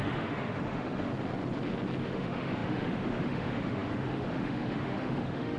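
Bomb explosions: a sudden blast at the start, then continuous heavy rumbling of further detonations.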